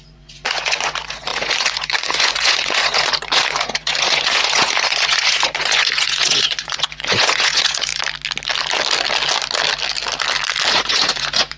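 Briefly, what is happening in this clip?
Plastic-foil potato chip packet being torn open and crinkled.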